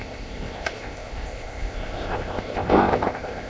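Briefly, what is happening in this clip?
Mountain-bike ride noise on a rooty dirt descent: tyres running over dirt, the bike's frame and chain rattling, and several louder knocks as the wheels hit roots and bumps, over a steady low rumble.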